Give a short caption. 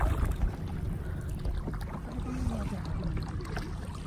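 A kayak being paddled on calm water: paddle blades dipping and splashing, water trickling off them. Low wind rumble sits on the microphone underneath.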